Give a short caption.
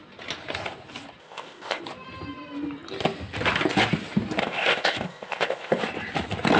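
Plastic courier mailer bag crinkling and rustling as a small cardboard box is handled and packed back into it, with scattered light taps.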